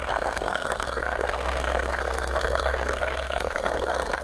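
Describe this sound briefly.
Water poured in a steady stream into a glass bowl of powdered tulsi-moringa tea, splashing and filling the bowl.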